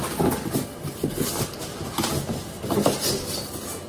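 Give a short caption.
A cardboard hat box being handled and opened: irregular scraping and rustling with a few light knocks.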